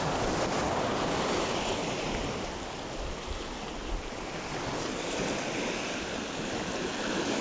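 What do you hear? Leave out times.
Small surf breaking and washing up over sand and lava rocks at the shoreline, with wind noise on the microphone.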